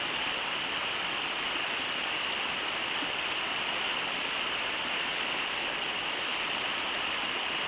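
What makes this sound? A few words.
river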